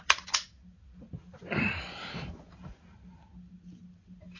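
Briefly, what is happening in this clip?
Bolt of a CZ 452 bolt-action .22 rifle being worked over and over, a string of sharp metallic clicks and clacks in small clusters as it chambers and ejects .22 LR snap caps from a five-round magazine; it feeds them without a stoppage. A faint steady hum runs underneath.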